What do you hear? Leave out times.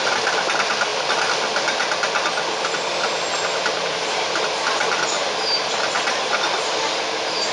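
Cabin noise on the upper deck of a moving Volvo Olympian double-decker bus: a steady engine and road drone.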